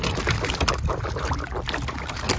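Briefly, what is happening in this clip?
Sea water splashing and pattering around a long-handled dip net as it is swung and plunged into the sea, with many small drips and splashes over a steady low rumble.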